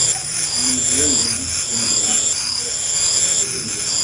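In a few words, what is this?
insects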